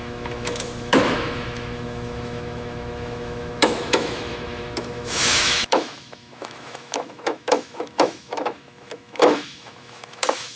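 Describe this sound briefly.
Metal clanks and knocks in a large, echoing workshop, the first and loudest ringing on, over a steady low hum.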